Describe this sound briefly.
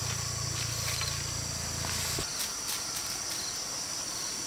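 Steady high-pitched trilling of crickets and other field insects.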